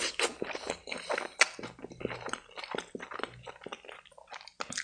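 A short slurp as a forkful of spaghetti in tomato sauce goes into the mouth, then close-up chewing of the soft noodles with many small wet clicks.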